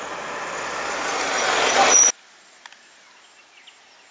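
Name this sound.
rushing noise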